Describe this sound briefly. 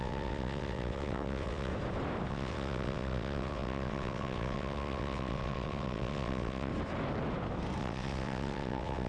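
Go-kart engine running under load through a lap, its pitch rising and falling again and again with the throttle through the corners.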